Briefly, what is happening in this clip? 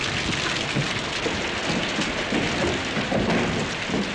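Heavy rain falling steadily, with water spilling from a downspout into a rain barrel.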